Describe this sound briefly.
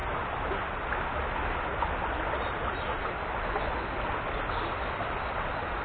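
A small river running, a steady rushing hiss of water over a shallow riffle.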